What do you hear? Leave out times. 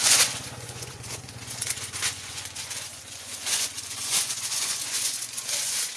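Folded cloth and plastic-wrapped fabric packets rustling and crinkling as they are handled and laid out, with a few sharp crackles.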